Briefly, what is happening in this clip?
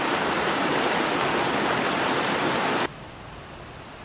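Shallow rocky mountain stream rushing over stones, a steady full rush of water.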